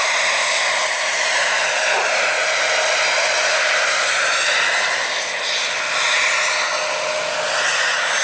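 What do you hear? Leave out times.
Gas-turbine engine and rotors of a giant radio-controlled Bell 412 scale model helicopter in flight. A steady high turbine whistle sits over a dense rush of jet and rotor noise, and the tone sweeps and shifts as the helicopter moves about.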